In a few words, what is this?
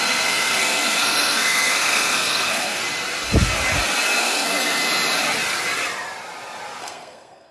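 hair dryer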